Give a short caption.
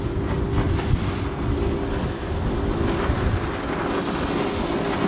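Mercury 150 hp SaltWater-series oil-injected two-stroke outboard engine on a Sea Fox 210 running under throttle, heard from outside the boat.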